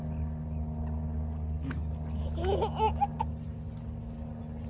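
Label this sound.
child laughter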